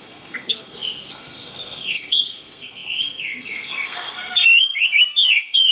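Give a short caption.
Orange-headed thrush singing: a steady stream of quick, varied whistled phrases.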